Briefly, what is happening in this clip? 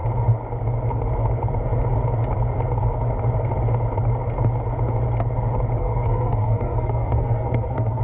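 Steady wind and road rumble on a handlebar-mounted GoPro Hero 4's microphone as the bicycle rolls along, loud and deep, with faint scattered ticks.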